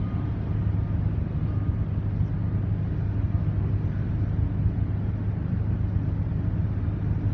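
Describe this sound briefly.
Steady deep hum of a container ship's machinery, holding one even pitch and level.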